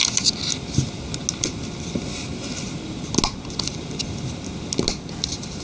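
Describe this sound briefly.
Plastic loudspeaker-and-antenna module of a Samsung Galaxy S4 being handled and pressed into the phone's rear housing. Faint scratching and small clicks.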